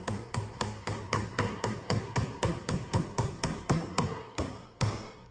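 Ball-peen hammer tapping a large steel snap ring around the shaft to seat it in its groove on a skid steer final drive motor, at about four quick taps a second. Near the end the tapping pauses briefly, then one harder strike.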